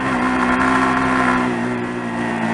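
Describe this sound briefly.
Suzuki GSX-R150's single-cylinder engine pulling the bike through a series of mountain-road bends, its pitch rising and falling again and again as the rider works the throttle. A few short dips in revs come between the pulls.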